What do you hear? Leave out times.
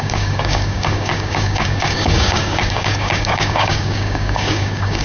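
Kitchen knife mincing garlic on a wooden cutting board.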